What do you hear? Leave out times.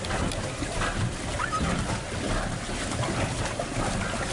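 Wind buffeting the microphone in an unsteady low rumble, over water splashing and lapping against the hull of a moving electric pedal boat.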